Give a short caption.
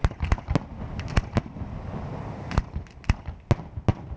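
Aerial firework shells bursting in a display.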